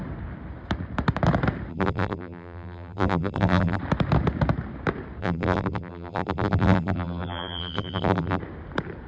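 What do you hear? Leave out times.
Aerial fireworks display: shell bursts going off in quick succession, one on top of another, with hardly a pause.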